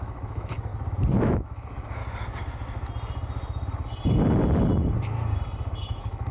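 Motorcycle engine running at low speed with a steady fast low pulse from its exhaust as the bike is ridden slowly into a parking spot. Two short loud rushing bursts break over it, one about a second in and a longer one about four seconds in.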